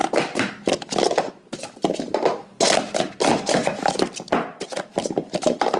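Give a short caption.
Plastic sport-stacking cups clacking rapidly against each other and the mat as they are stacked up and down in a timed run.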